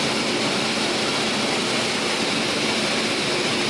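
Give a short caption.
TOS Svitavy PWR 422 double-shaft multi-rip saw running without cutting.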